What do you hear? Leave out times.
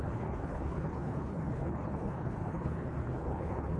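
Steady cabin noise of an Airbus A321 in cruise: an even, low rush of airflow and jet engines heard through the fuselage, unchanging in level throughout.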